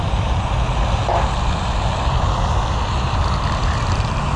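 Steady low rumble with a faint hiss of outdoor background noise, with one brief short sound about a second in.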